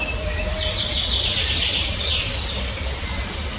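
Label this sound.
songbird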